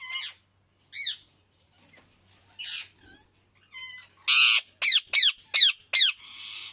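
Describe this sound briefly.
Indian ringneck parakeet calling.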